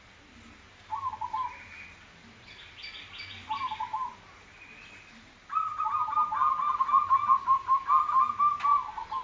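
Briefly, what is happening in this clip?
Zebra dove (perkutut) cooing.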